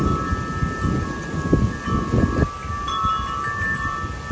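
Metal wind chimes ringing in a breeze, several overlapping bell-like notes sounding and fading. Gusts of wind rumble on the microphone.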